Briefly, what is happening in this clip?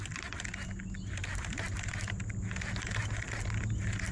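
Steady low hum of a small motor, with irregular light clicks and ticks over it.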